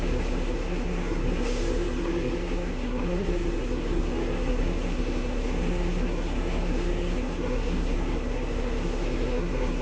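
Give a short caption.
Cabin sound of a New Flyer D40LF diesel transit bus under way: its Cummins ISL diesel engine and drivetrain run steadily with road noise, and there are a few brief rattles.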